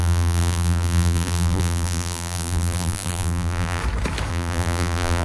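Handling noise from nylon rain covers being pulled over touring-bike panniers: rustling with scattered light clicks and knocks over a steady low rumble.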